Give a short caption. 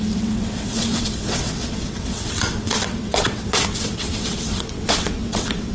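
A deck of metaphorical association cards being shuffled by hand: faint, irregular flicks and rustles of card stock.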